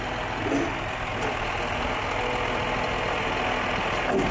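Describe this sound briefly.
Scania P360 crane truck's diesel engine running steadily at idle while the crane hydraulics are worked, with three sharp metallic clunks.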